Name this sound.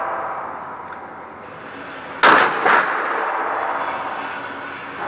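pistol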